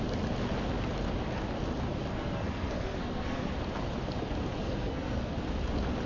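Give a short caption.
Heavy rain on window glass, heard from indoors: a steady, dense hiss over a deep low rumble, with scattered sharp drop ticks.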